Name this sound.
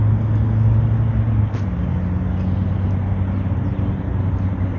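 engine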